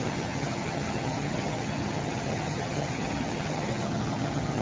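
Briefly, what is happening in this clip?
Overflowing lake water pouring and rushing in a steady roar.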